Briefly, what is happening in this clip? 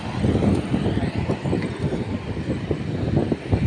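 Road traffic going by, mixed with uneven rumble and knocks from a handheld phone microphone carried at a jog.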